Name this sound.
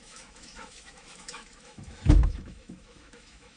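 car door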